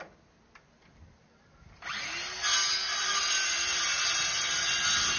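Handheld circular saw starting about one and a half seconds in and cutting through a wooden board, running loud and steady. A few light knocks come before it starts.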